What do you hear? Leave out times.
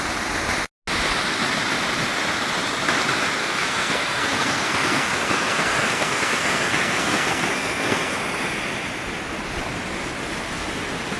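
River weir in flood: high floodwater pouring over the weir and churning below it, a loud steady rush of water.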